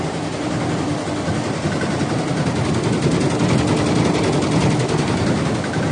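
SWF multi-head embroidery machine stitching at speed: a loud, fast, even clatter of the needle bars.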